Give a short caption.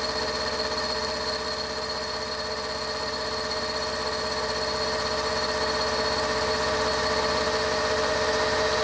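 Milling machine cutting 6082-T6 aluminium with an end mill, the spindle running with a steady whine.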